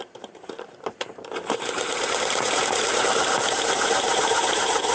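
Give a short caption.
Hand-crank spiralizer cutting a sweet potato into spiral strands.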